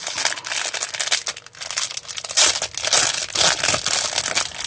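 Thin clear plastic wrapping crinkling and tearing as it is peeled off a small round container by hand, in irregular crackles with the loudest about two and a half seconds in.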